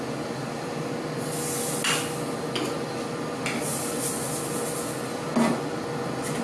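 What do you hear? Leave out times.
Stainless steel test sieves being handled and set down, giving a few sharp metallic clinks and knocks.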